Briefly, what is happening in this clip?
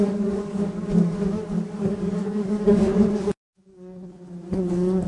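Honeybees buzzing in a steady, droning hum.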